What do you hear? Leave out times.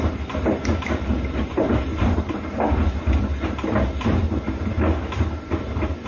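Bosch Serie 6 front-loading washing machine mid-wash, its drum tumbling a wet carpet through sudsy water.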